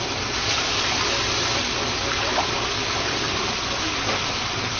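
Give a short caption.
A kitchen faucet running hard into a stainless-steel sink full of water, splashing steadily as gloved hands rinse coils of sundae (Korean blood sausage) in it.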